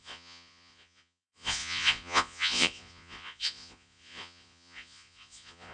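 Close-miked eating: crunchy bites into roast duck followed by chewing, with a loud cluster of crackling crunches about one and a half seconds in and quieter, scattered chewing clicks after.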